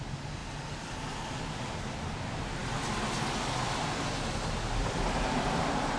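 Street traffic noise: a steady hiss of passing vehicles, swelling a little from about two and a half seconds in.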